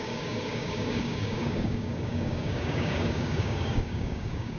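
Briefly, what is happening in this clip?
Electric freight train approaching and passing close by. It starts as a faint thin high whine.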